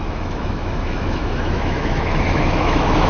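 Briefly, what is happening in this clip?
Krupp diesel-hydraulic locomotive BB30402 running past close by, its engine rumbling and wheels rolling on the rails, growing steadily louder as it comes alongside.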